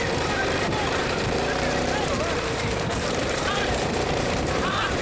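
A motor vehicle's engine runs steadily under men's shouts, the cries of the cart crew and riders driving the oxen on.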